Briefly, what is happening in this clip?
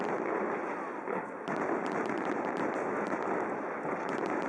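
Fireworks grand finale: a continuous, dense barrage of many shells bursting at once, with a steady crackle of countless sharp pops.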